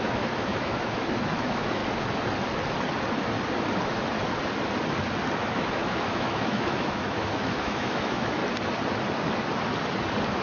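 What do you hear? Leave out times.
Mountain stream water rushing steadily over rocks, an even, unbroken rush.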